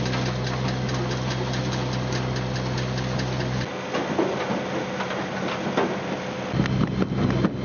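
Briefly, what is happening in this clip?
A vehicle engine running steadily at idle with a low, even hum and a light rapid ticking.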